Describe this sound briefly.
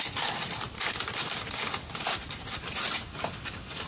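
Foamboard and wooden craft-stick parts of a model revolving door being handled and fitted together: irregular small clicks and taps.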